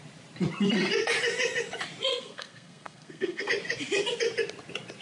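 A person laughing in two short bouts, the first about half a second in, the second starting about three seconds in.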